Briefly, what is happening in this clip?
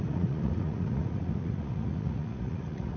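Daihatsu Charade Classy driving along, heard from inside the cabin: a steady engine and road rumble that slowly eases off.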